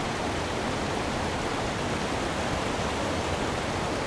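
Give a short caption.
Steady rushing of river water, an even wash of noise throughout.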